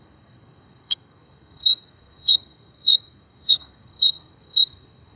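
White-headed munia calling: a short faint chirp, then six short, high call notes evenly spaced about two-thirds of a second apart, the last two quieter.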